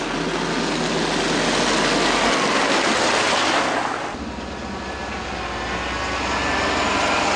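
A fire engine drives past on a wet, muddy road: its engine and the hiss of its tyres on the wet surface grow louder to a peak as it passes close by, then fall away abruptly. After that, a steadier vehicle engine rumble with a low hum.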